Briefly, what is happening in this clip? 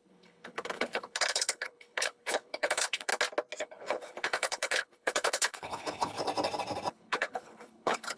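Hardwood strips being laid together and steel bar clamps being slid and set during a glue-up: many sharp wooden and metal knocks.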